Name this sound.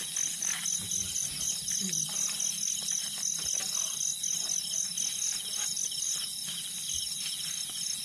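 insects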